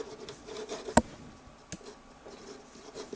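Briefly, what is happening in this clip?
Marker pen scratching across paper as a word is handwritten.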